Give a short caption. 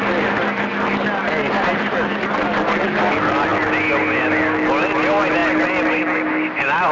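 CB radio receiving long-distance skip on channel 28: weak, garbled voices of several stations over static, with steady low whistle tones underneath.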